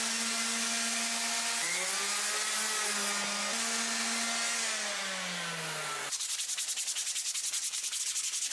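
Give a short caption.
Sandpaper sanding a round wooden mallet head cut from a baseball bat's barrel: a loud, steady scratchy hiss in two long spells, with a humming tone underneath that sags in pitch now and then.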